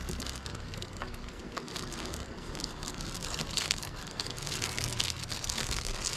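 Thin plastic carrier bag rustling and crinkling as it is carried, with many small crackles.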